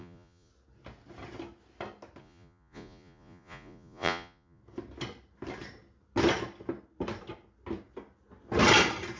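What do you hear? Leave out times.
Irregular knocks, clicks and clattering at uneven intervals, with a faint steady hum underneath.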